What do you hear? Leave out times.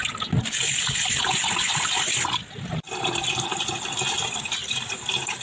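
Glutinous rice being washed by hand in a stainless steel pot: water splashing and sloshing as the grains are rubbed, with tap water running into the pot.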